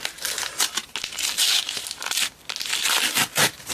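Paper-card and plastic packaging of a trading-card blister pack being torn open and crinkled by hand: an irregular run of crackles and sharp clicks, busiest about halfway through and again near the end.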